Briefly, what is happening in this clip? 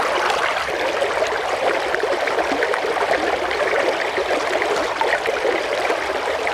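Shallow stream running over rocks.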